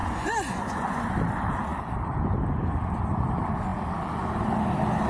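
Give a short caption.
Road traffic on the bridge.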